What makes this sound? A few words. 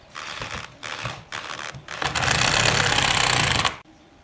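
cordless drill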